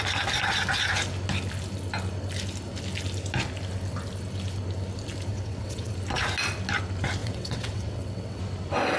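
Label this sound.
boiling water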